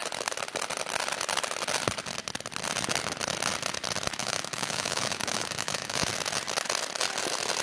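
Ground fountain firework spraying sparks: a steady hiss with continual fine crackling and a few sharper pops.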